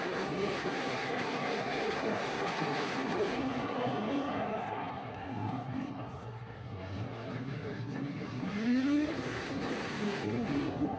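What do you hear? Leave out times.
Rock bouncer buggy's engine held at high revs as it climbs a steep rock face.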